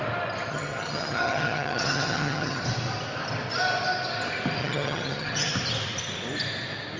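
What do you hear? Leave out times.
Basketball game in a large gym: a basketball bouncing on the hardwood court amid a steady chatter of players' and spectators' voices.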